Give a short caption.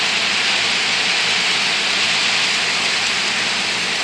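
HO scale model freight train, led by a Life-Like GP38 diesel locomotive, running on the track: a steady rolling hiss of wheels on rail and the model's motor.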